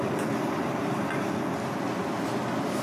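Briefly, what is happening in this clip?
Battered razor fish pieces deep-frying in oil in a small aluminium saucepan, a steady sizzle.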